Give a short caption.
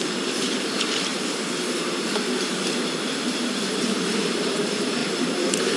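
Steady low room noise of a large meeting hall with a seated audience, an even rumble without distinct words or sharp sounds.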